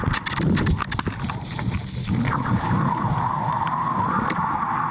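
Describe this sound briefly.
Steady wind rushing over an action camera's microphone as a kiteboard planes across choppy water.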